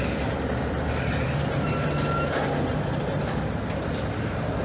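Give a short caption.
Norfolk Southern double-stack intermodal freight train rolling past at close range: a steady rumble and clatter of the well cars' wheels on the rails.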